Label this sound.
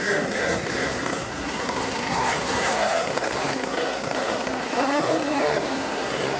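RC plane engine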